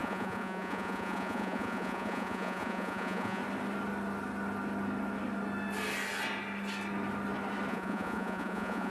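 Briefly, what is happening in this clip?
Electric log saw bench with a carbide-tipped (widia) circular blade, driven by a 220 V single-phase motor, running with a steady hum. The blade cuts through branches as the carriage is pushed in.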